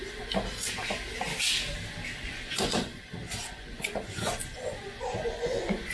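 A plastic ladle stirring thick custard batter in an aluminium pot, with soft scraping and scattered light knocks of the ladle against the pot; the sharpest knock falls about halfway through.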